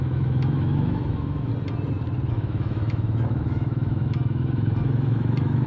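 Motorcycle engine running steadily at an even, low pitch while riding, with faint sharp ticks about once a second.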